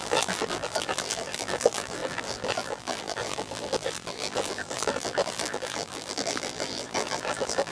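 Continuous close rustling and crackling of garden foliage and stems being handled and pulled, with many small snaps running through it and a sharper snap about one and a half seconds in.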